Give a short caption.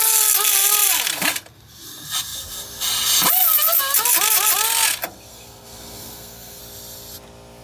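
Handheld belt file (small belt sander) running with a steady whine while grinding thin, rusted sheet steel around a hole.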